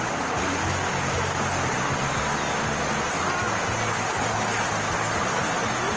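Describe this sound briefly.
Water rushing steadily past a small boat moving along a river, with a low hum underneath.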